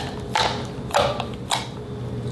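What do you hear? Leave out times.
Fresh white slime being squished and kneaded by hand, giving sticky clicks and pops as it pulls apart and traps air.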